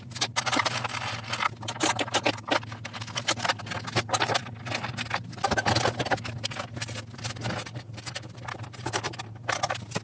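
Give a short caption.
Scattered knocks, taps and clatter of hands working on a plywood flip-top tool cart and its metal hardware, with a few louder knocks, over a steady low hum.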